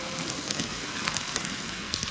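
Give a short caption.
N gauge model train, a Microace Seibu 4000 series four-car set, running on curved TOMIX cant-rail track: a hissing rattle of wheels and motor.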